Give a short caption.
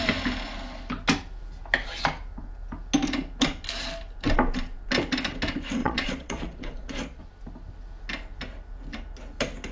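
A drill in a homemade wooden drill stand starts up and runs steadily while its twist bit bores into a plastic cutting board.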